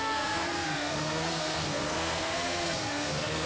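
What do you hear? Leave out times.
Sport motorcycle engine held at high revs in a stationary burnout, the rear tyre spinning on asphalt with a steady hiss of tyre noise.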